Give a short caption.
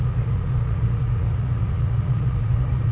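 Steady low-pitched hum of a running machine, unchanging in level and pitch.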